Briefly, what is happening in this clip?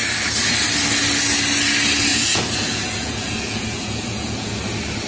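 CNC plasma cutter torch cutting sheet steel: the plasma arc and its air make a loud steady hiss.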